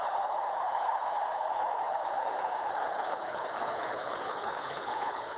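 Large audience applauding steadily, with voices calling out in the crowd; the applause eases off a little in the last couple of seconds.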